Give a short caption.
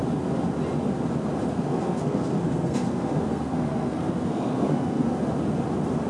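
Airbus A319 cabin noise heard from a window seat over the wing in flight: the steady, even roar of the engines and airflow, with no change in pitch or level.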